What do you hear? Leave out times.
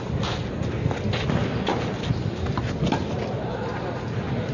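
Tennis ball being rallied back and forth on a clay court.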